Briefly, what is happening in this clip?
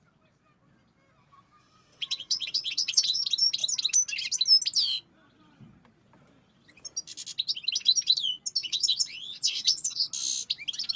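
Caged European goldfinch singing.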